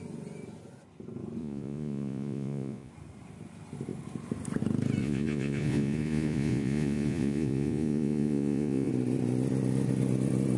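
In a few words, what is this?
motorcycle engine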